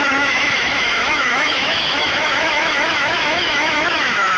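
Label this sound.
nitro engine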